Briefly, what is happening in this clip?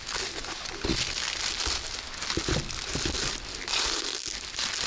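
Plastic wrap crinkling and tearing as it is handled.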